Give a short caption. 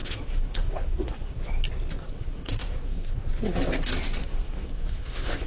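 Wet squelching and small cracks as hands pull apart boiled crab and lobster shell.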